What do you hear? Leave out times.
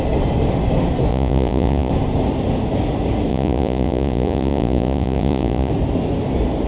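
Autorack freight cars rolling past on steel wheels.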